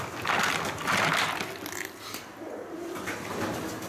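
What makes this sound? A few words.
pigeon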